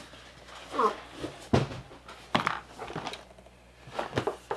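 Cardboard scraping and several sharp knocks as a boxed pair of binoculars is pulled out of a cardboard shipping carton and handled.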